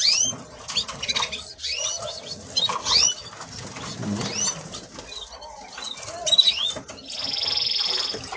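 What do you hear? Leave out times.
Nestling canaries begging with short rising cheeps while being hand-fed.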